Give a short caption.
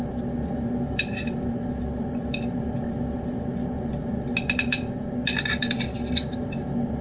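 Metal spoon clinking and scraping against a ceramic bowl in a few short clusters.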